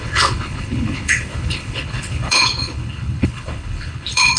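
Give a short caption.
Metal spoons and chopsticks clinking and scraping against ceramic bowls while two people eat, a scatter of sharp, ringing clinks, four of them louder than the rest, over a low steady hum.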